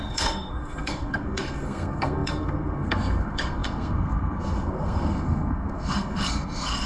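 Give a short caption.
Hands working a 30 series torque converter's metal pulleys on the engine shaft, giving scattered sharp metal clicks and clinks over a steady rubbing, while its alignment is checked.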